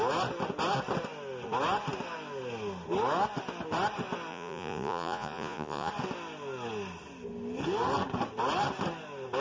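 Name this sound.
car engine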